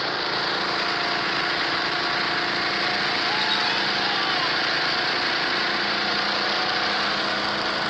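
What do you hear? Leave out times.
Riding lawn mower engine running loud and steady as the mower drives along, with other mower engines close by.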